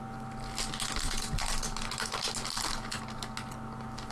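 Clear plastic candy wrapper crinkling as it is handled, in a burst from about a second in to about three seconds in.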